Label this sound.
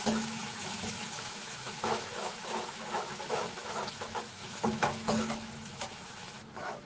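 frying onions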